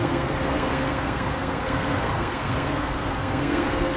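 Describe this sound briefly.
Large shake table running a simulated earthquake under a test house on sliding seismic isolators: a loud, steady mechanical rumble with a constant hum and lower tones that come and go as the table and house shift.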